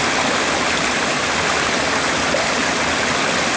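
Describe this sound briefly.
Small rocky brook running steadily, its water rushing over stones in a shallow riffle.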